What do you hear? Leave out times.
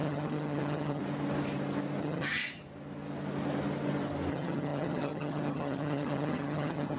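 Heavy diesel engines of the excavators running steadily under load as they lift an overturned wheel loader.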